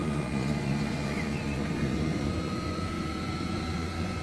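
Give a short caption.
Enduro Premium caravan mover's electric motor and gearbox running under load as it drives the caravan wheel: a steady whining drone with a high tone over a deeper hum.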